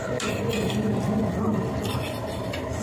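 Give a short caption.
Metal fork clinking and scraping against a plate as noodles are gathered up: a few faint clicks.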